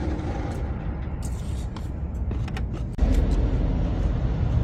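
Steady low outdoor rumble, with a few light clicks and scrapes of a metal spoon against a ceramic bowl of fried rice.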